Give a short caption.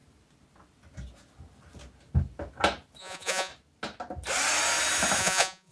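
Cordless drill/driver spinning screws out of a power supply's case in two short runs.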